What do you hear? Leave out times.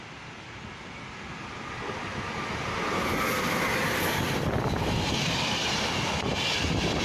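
A passenger train comes in and passes close by.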